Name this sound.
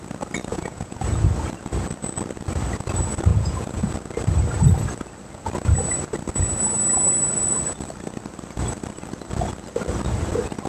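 barbell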